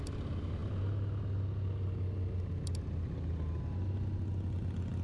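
2018 Honda Goldwing's flat-six engine running steadily on the move, a constant low hum under road and wind noise. Two brief high-pitched ticks come about half a second and two and a half seconds in.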